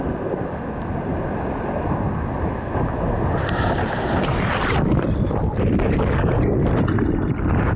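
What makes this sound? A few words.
river rapids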